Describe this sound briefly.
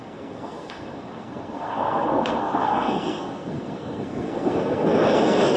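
Road traffic passing close by.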